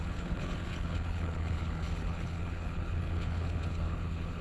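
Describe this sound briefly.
Onboard recording of a HobbyZone Champ RC airplane in flight: its small electric motor and propeller whine loudly and steadily over wind noise.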